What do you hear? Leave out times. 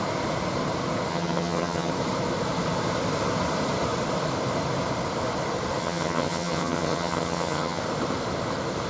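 Steady drone of a motor fishing boat's engine under the wash of breaking surf.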